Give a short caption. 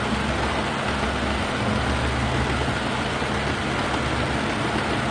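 HO scale model passenger train rolling past at speed: a steady rumble of metal wheels on the rails, with a low engine-like hum underneath.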